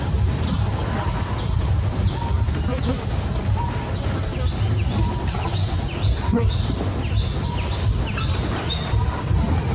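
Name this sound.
forest ambience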